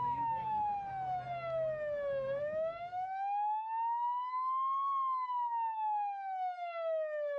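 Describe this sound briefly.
Ambulance siren wailing.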